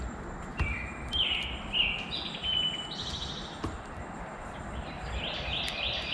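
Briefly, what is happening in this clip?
Wild birds calling.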